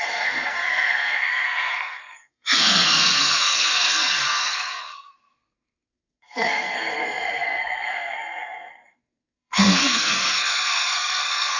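A woman doing lion breath: forceful breaths in and out through the wide-open mouth with the tongue stretched out and down. There are four long, loud breaths of about two and a half seconds each, separated by short pauses, and the second and fourth are the strongest.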